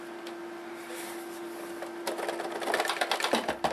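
The plastic case of a 1980s Aiwa twin-deck boombox creaking and clicking as its halves are worked apart, the screws out. A rapid run of small clicks and creaks starts about two seconds in, over a steady hum.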